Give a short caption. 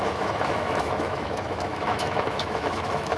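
Pickup truck driving on a gravel dirt road: a steady dense crackle and crunch of tyres rolling over loose stones, with a low rumble under it.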